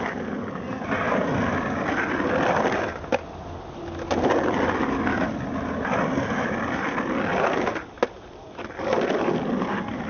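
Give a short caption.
Skateboard wheels rolling hard on concrete in several separate runs, broken now and then by sharp clacks of the board hitting and landing on ledges.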